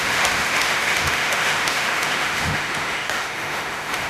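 Audience applauding, slowly dying down, with one sharp knock about three seconds in.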